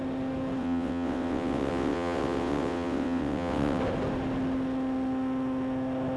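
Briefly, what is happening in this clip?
Onboard sound of an RC T-28 model airplane in aerobatic flight: the motor and propeller's steady drone mixed with heavy wind rush on the wing-mounted camera's microphone.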